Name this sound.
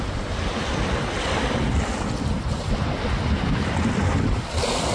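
lake waves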